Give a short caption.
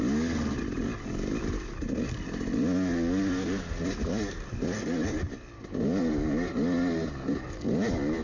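Yamaha YZ250 two-stroke dirt bike engine revving up and down over and over as it is ridden on a rough trail, with frequent knocks and rattles from the bike over the bumps.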